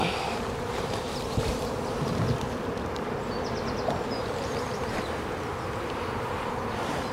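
Honey bees buzzing at a crowded hive entrance, a faint, steady hum. A single light knock comes about a second in.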